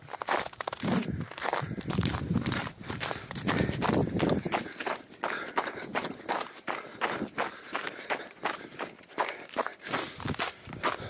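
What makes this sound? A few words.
footsteps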